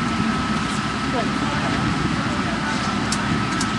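Steady outdoor background noise of a sports ground: a low rumble with a faint steady high whine running through it, and faint distant voices.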